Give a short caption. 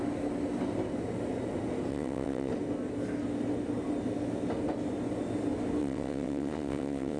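Former Eidan 3000-series electric train running along the track, heard from inside the front cab: a steady noise of wheels on the rails, with a low hum that fades in and out several times.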